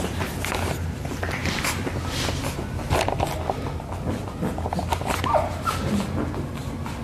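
Pug puppies playing on a tile floor: scattered light clicks and scuffs of paws and claws on the tiles, with a short falling whimper a little past halfway.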